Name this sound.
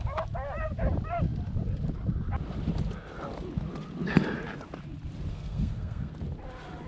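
beagle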